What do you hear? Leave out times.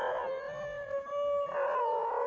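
A dog howling.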